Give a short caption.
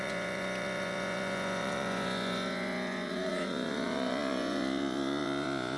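Inkbird Plus vacuum sealer's pump running steadily as it draws the air out of a bag holding a pork knuckle.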